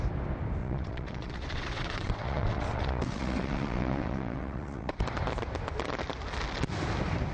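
Fireworks display: aerial shells bursting overhead over a steady low rumble, with scattered sharp cracks and a dense run of rapid crackling about four and a half to six and a half seconds in.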